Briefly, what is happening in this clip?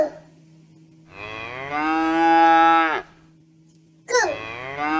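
Cow mooing.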